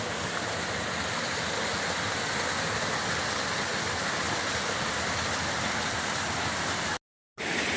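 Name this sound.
waterfall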